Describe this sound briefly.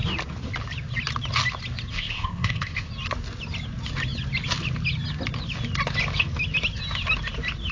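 A flock of young native chickens calling continuously in many short, high peeps while pecking at feed in a bottle feeder's tray, with scattered sharp clicks of beaks on the tray. A steady low hum runs underneath.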